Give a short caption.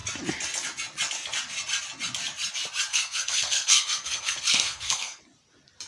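Hacksaw cutting through a steel reinforcing bar.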